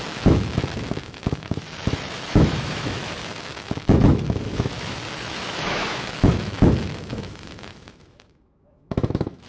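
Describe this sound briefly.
Red Wire Fat Tail Spyder 100-shot compound firework cake firing in rapid succession: repeated shots of thick-tailed shells and loud spider bursts over a continuous hissing crackle.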